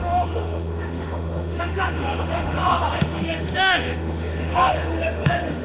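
Scattered shouts and calls of footballers on the pitch during open play, over a steady low hum, with one sharp thump of a ball being kicked near the end.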